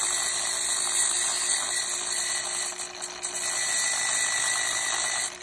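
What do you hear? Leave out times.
Variable-speed angle grinder with a zirconia flap disc grinding a zinc boat anode, working against its hard white zinc hydroxide crust. It runs steadily, with a few brief dips in level. The crust is hard and slow to grind through.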